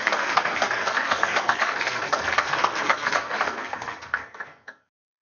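Audience applauding, a dense run of many hands clapping that thins out near the end before the sound cuts off abruptly to silence.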